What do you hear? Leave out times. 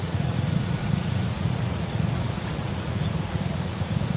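Insects shrilling in a steady high drone.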